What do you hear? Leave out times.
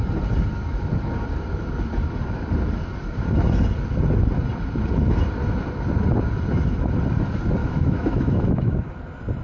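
Electric tram running along its track, heard from its open upper deck: a steady low rumble of wheels on rail with a faint steady whine above it.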